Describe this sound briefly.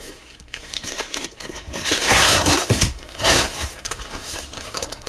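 Brown paper wrapping being torn and crumpled off a duct-taped parcel by hand, in irregular bursts of rustling and ripping.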